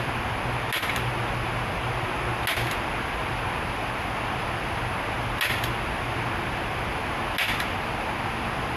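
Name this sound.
tool strikes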